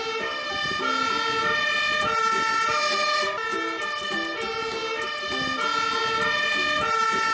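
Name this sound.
fire engine siren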